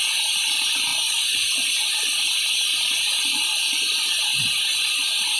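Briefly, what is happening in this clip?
Heavy tropical downpour with floodwater rushing across the ground: a steady, loud hiss of rain and running water.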